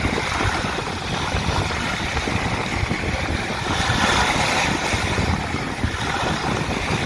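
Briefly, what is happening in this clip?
Small sea waves breaking and washing up on a sandy beach, with wind rumbling on the microphone.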